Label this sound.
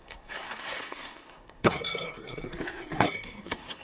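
campfire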